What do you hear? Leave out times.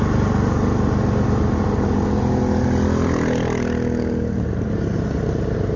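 Craftsman LT1000 lawn tractor's 24 hp V-twin engine with dual exhaust, running steadily under way, heard from the driver's seat.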